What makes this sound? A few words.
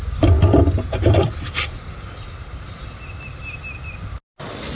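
oil pouring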